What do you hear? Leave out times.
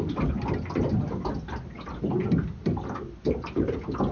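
Water lapping and slapping irregularly against the hull of a small boat, with small knocks.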